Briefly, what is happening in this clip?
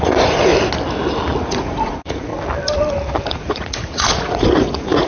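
Close-miked mukbang eating sounds: chewing of water-soaked rice (pani bhat) with greens, along with wet squelching and light clicks as a hand mixes the rice in water in a steel bowl.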